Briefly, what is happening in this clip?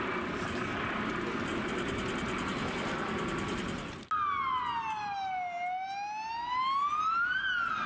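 A helicopter passes overhead with a steady noisy rotor sound.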